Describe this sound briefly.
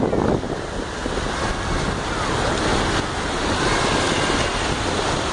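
Small ocean waves breaking and washing in over shallow sand, with wind buffeting the phone's microphone.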